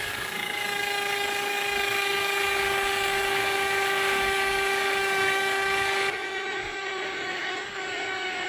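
Nanwei cordless impact drill in hammer mode boring into concrete: a loud, steady whine that bites only slowly as the drill struggles in the cement. It eases slightly about six seconds in, cuts out for a moment near the end, then starts again.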